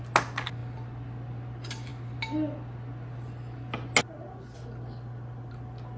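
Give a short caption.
Small kitchen handling sounds: a few sharp clicks and knocks of a metal spoon against a glass jar and a bowl.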